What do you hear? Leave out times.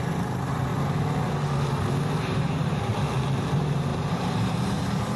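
Many demolition derby car engines running together, loud and continuous, with revs rising and falling again and again.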